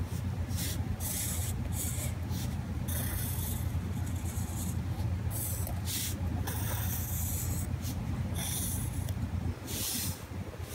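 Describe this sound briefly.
Pencil lead scratching across paper in short, irregular sketching strokes, over a low steady hum.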